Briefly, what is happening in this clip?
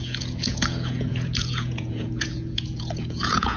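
A person biting and chewing pieces of dry edible clay close to the microphone, with sharp cracks as the clay breaks between the teeth.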